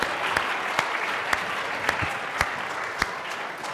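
Audience applauding, a dense patter of clapping with a few louder single claps standing out, dying away near the end.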